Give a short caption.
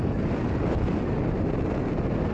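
Wind rushing over the action-camera microphone on a moving Honda CB500X motorcycle, with the bike's parallel-twin engine and road noise underneath.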